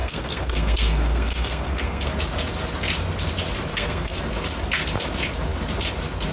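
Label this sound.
elk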